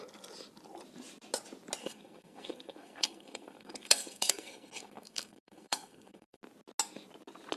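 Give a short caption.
Close-miked chewing and biting as a man eats chicken curry with roti by hand: wet mouth sounds with many irregular sharp crunches and clicks.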